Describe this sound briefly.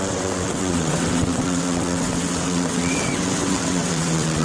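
Motorboat engine towing at speed.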